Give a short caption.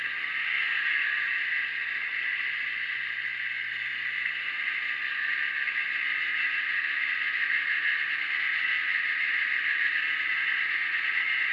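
1987 Arctic Cat Cougar snowmobile's two-stroke engine running steadily as it travels over snow, its pitch rising and dipping a few times with the throttle. One sharp click late on.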